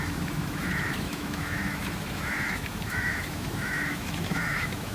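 A bird calling over and over in the background, about eight short calls a little under a second apart.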